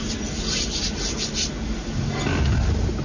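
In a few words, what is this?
rubbing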